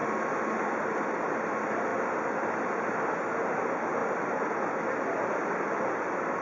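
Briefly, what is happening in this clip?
Steady, even rushing hum of a Cobrasma Frota C metro train standing at the platform with its doors open, a few faint steady tones running through it.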